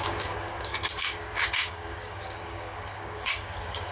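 Sharp mechanical clicks from a WE M1911A1 gas blowback airsoft pistol's safety being worked by hand: a few light clicks, then louder single ones a little under two seconds in and about three and a half seconds in.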